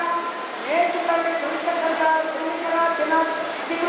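A man's speech delivered loudly into a handheld microphone over a public-address system, with long, drawn-out vowels in an oratorical style.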